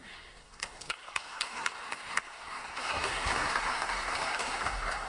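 Audience applauding: a few scattered claps at first, building to steady applause from about halfway through.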